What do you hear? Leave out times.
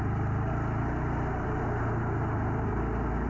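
Yamaha R15 V3 motorcycle's 155 cc single-cylinder engine running under way.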